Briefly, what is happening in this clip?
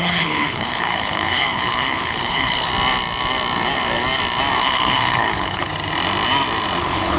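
Radio-controlled racing boat's motor running at high speed with a steady high-pitched whine.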